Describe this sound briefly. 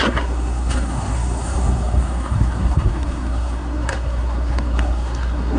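Vauxhall Corsa hatchback tailgate being lifted open.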